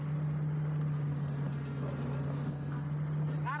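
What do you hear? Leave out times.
Komatsu PC400-8 excavator's six-cylinder diesel engine running steadily at high engine speed, heard from inside the cab, a constant low hum.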